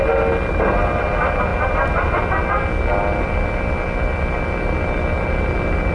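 Vintage Emerson 587 AM table radio playing a weak station through its small speaker. Thin, narrow-sounding program audio comes and goes under steady static hiss and a steady high whistle. The program mostly drops out a little after two and a half seconds in and comes back near the end.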